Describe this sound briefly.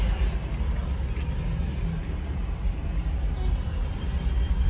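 Car cabin noise while driving: a steady low rumble of engine and road noise, with a few faint clicks.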